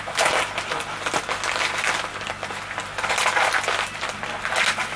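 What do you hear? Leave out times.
Padded plastic bubble mailer crinkling and rustling in irregular bursts as hands handle it and pick at its packing tape.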